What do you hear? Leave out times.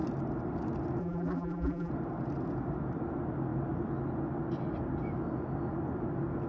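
Steady cabin noise of a Boeing 737-900ER in descent, heard from a window seat: an even rush of airflow over the fuselage with the hum of its CFM56 engines.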